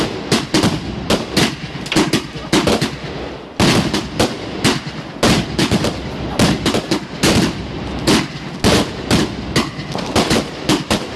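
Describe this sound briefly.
Fireworks going off in a rapid barrage.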